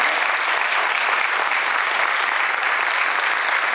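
A large seated audience applauding, a steady round of clapping that holds evenly throughout.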